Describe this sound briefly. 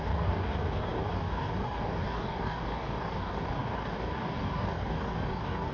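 Heavy lorry's diesel engine idling steadily.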